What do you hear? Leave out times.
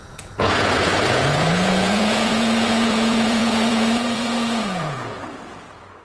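Countertop blender grinding fried peanuts with water.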